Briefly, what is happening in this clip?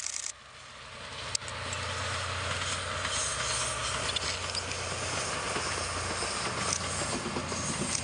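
Two DE10 diesel-hydraulic locomotives with V12 diesel engines running double-headed, hauling old-type passenger coaches past.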